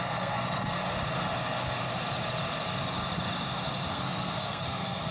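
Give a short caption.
Embraer E175 jet's twin GE CF34-8E turbofan engines running at taxi power with a steady whine, slowly fading as the jet taxis away.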